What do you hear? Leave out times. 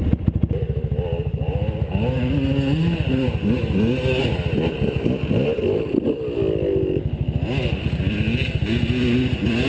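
Dirt bike engine revving hard under load on a steep climb, its pitch rising and falling again and again as the throttle is worked.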